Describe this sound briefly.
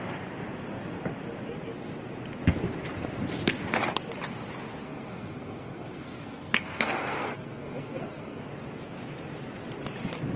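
Baseball stadium ambience with crowd chatter, broken by several sharp pops of pitched baseballs hitting the catcher's mitt.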